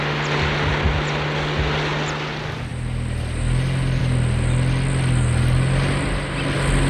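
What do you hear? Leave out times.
Engines running steadily.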